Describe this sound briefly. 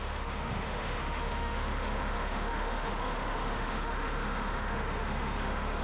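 Heavy diesel truck engine idling steadily, a constant deep rumble.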